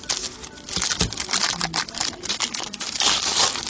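Foil wrapper of a hockey card pack being torn open and crinkled by hand: a dense run of sharp crackles and rustles that starts about a third of a second in and gets busier after about a second.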